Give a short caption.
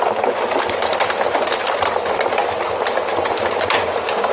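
Wood fire in a fireplace crackling.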